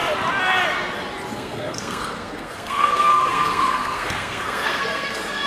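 Basketball game sound on a gym's hardwood court: the ball bouncing, shoes squeaking, and the voices of players and crowd in the background.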